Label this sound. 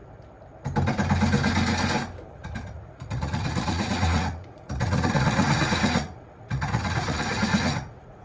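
wood lathe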